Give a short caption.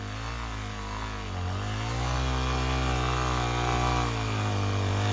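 Dual-sport motorcycle engine revving unevenly as the rider works the throttle up a snowy track, its pitch dipping and rising several times. It grows steadily louder as the bike approaches.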